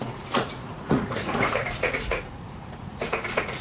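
Pump-spray bottle of body mist being sprayed in several short hissing bursts, a few of them close together near the end.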